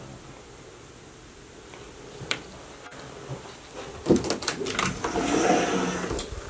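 A closet door being opened: a sharp knock about four seconds in, then a couple of seconds of rattling and rubbing, after a few faint clicks.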